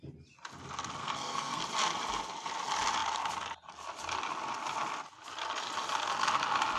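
Plastic toy dump truck pushed by hand along rough concrete, its plastic wheels rolling and rattling with a continuous grinding, ratchet-like sound. It starts about half a second in and breaks off briefly twice as the truck stops and is pushed on.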